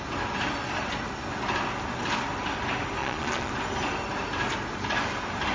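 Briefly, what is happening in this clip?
Horizontal pillow-type flow-wrap packing machine running steadily, its conveyor and sealing mechanism making a rapid, continuous clatter as it wraps sponges in film.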